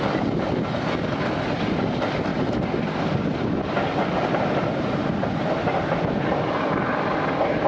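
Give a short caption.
Class 33 diesel locomotive hauling a passenger train past at speed.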